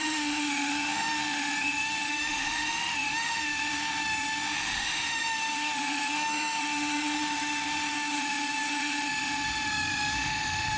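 iFlight Protek35 cinewhoop FPV drone's motors and ducted propellers whining steadily, the pitch wavering slightly as the throttle shifts, heard up close from the onboard camera.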